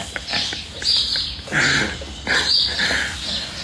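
Stifled, breathy laughter from a person, coming in several short airy bursts with no words.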